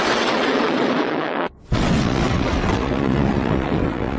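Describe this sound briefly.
Thunder from nearby lightning strikes.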